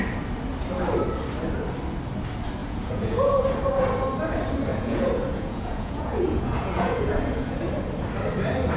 Porto, Rua de Santana - street ambience